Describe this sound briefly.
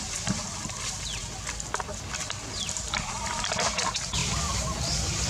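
Long-tailed macaques moving about on dry leaf litter, the leaves crackling in short sharp bursts.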